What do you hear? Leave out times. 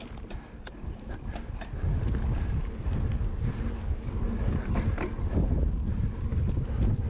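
Wind buffeting the microphone in a steady low rumble.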